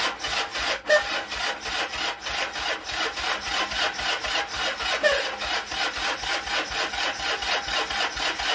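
Old motorcycle engine turning over on its electric starter with the choke on, a steady, even cranking of about five beats a second that does not catch and run. The restored battery is spinning the starter strongly.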